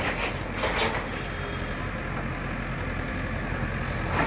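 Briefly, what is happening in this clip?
JCB backhoe loader's diesel engine running as its bucket crashes through corrugated metal roofing sheets.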